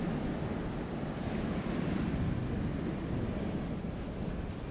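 Ocean surf washing onto the beach, a steady rush, with wind buffeting the microphone.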